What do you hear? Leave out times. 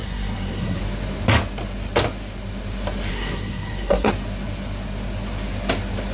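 Metal parts of a hair-cutting chair's hydraulic lift cylinder clinking and knocking as they are handled and fitted together by hand, over a steady low hum.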